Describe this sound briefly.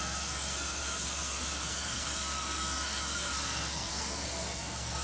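Carpet cleaning machine at work.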